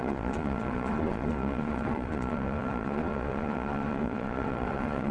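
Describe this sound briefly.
JR 205 series 600-subseries EMU motor car MoHa 204-602, which carries traction motors with external cooling fans, running at a steady speed. A steady high whine sits over the motor and rail noise.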